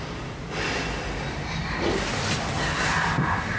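A person's audible, noisy breath close to the microphone, starting abruptly about half a second in and lasting a few seconds.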